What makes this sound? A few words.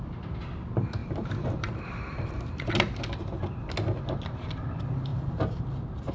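plug assembly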